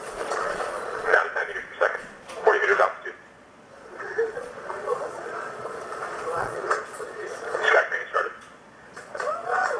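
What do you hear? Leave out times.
Spoken callouts on the mission-control voice loop, heard through a narrow, telephone-like channel in short phrases with pauses.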